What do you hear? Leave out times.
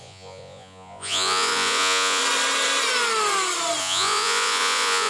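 Electric hand planer running, its motor whine rising and falling in pitch over and over.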